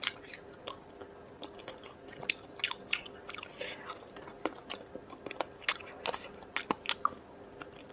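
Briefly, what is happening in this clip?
Close-miked eating: biting and chewing chicken tikka pulled off the drumstick bone, with many sharp mouth clicks at irregular intervals over a faint steady hum.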